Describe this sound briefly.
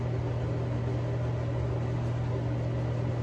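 Steady low hum with a faint even hiss: the room's constant background drone.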